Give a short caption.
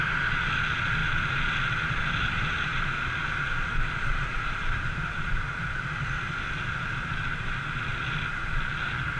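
Steady rushing wind and road noise from riding along a city road, with a low rumble underneath.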